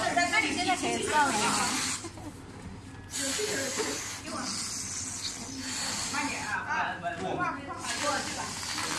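A group of people chatting over one another, with a high hiss under the voices that drops out twice.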